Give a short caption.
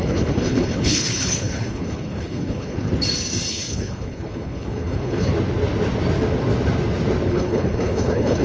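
A freight train hauled by an E483 electric locomotive passes close by, its tank and box wagons rolling past with a continuous rumble of wheels on the rails.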